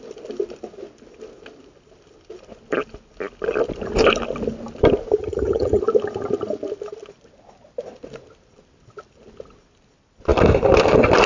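Muffled underwater sound picked up by a camera in the sea: water gurgling with a few sharp knocks, then loud splashing and water movement near the end.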